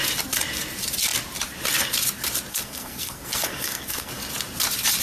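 A deck of oracle cards being shuffled and handled by hand: faint, irregular card clicks and slides.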